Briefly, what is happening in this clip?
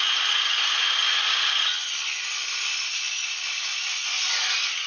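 Angle grinder fitted with a toothed circular-saw blade, running at speed and cutting through a wooden board. A steady high whine with the rasp of the teeth in the wood grows harsher over several stretches.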